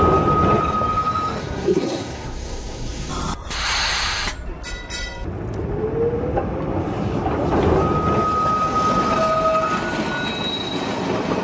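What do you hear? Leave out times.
Tram running along its rails.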